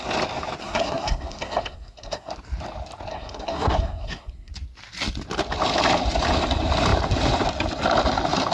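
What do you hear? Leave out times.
Irregular crinkling and rustling, coming in bursts with short gaps between them.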